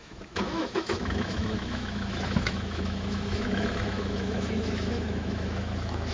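A vehicle engine starts about half a second in, with a short, uneven burst at the start, then settles into a steady idle.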